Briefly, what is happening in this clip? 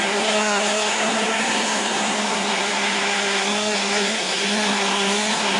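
Several chainsaws with carving bars cutting wood at once, their engines revving up and down in overlapping rises and falls. Under them runs a steady lower hum.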